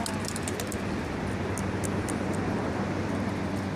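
Steady outdoor background noise, a rushing haze with a low steady hum under it, and a few sharp clicks in the first half-second.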